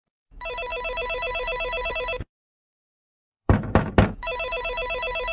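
Electric doorbell ringing twice, each ring a steady rapid trill of about two seconds, with three loud sharp sounds in the short gap between the rings.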